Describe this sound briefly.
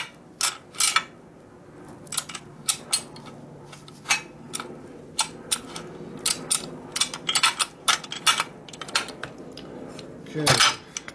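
Steel shift forks and rail in an aluminium T5 transmission top cover clicking and clinking as they are worked into place by hand, many sharp, irregular clicks throughout.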